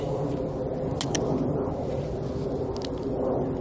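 A single sharp click about a second in, a camera button being pressed to bring up the histogram, over a steady low background hum.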